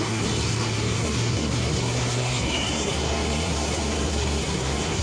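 Steady low mechanical hum over outdoor background noise, with a few faint, short high chirps.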